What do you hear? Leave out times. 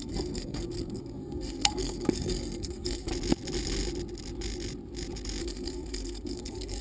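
Bicycle riding along a dirt and gravel track, heard from a camera mounted on the bike: a steady low rumble of the tyres on the rough surface, with frequent small clicks and rattles from the bike.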